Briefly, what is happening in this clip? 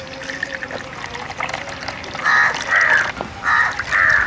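A crow cawing.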